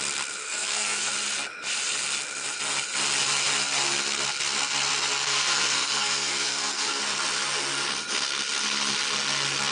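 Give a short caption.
A 700 W fiber laser cleaning torch ablating rust from a steel chisel at full power, pulsing at 1000 Hz: a loud, steady crackling hiss.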